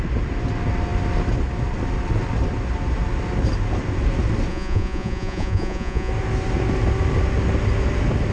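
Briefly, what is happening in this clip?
Race car engine heard from inside its stripped, roll-caged cabin, running hard at track speed under loud road and wind noise. Its pitch climbs again and again as it revs out through the gears.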